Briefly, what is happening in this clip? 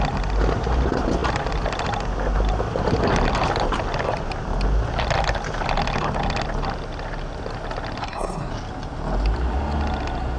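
Jeep Wrangler driving on a rough dirt trail.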